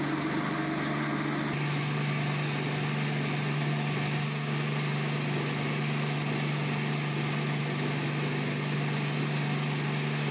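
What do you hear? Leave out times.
Ostad Gold rice huller, driven by an electric motor, running steadily while dehusking paddy fed from its hopper: a constant mechanical hum over a continuous hiss.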